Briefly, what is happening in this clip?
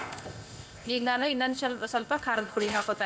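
A wooden spatula stirs a dry-fried peanut and spice mixture in a hot nonstick kadai, with a light sizzle.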